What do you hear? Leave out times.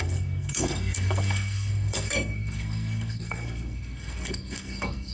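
Chevy Sonic front brake caliper handled by hand, its metal parts clinking lightly.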